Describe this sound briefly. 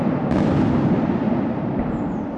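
Daytime aerial fireworks bursting in a continuous barrage.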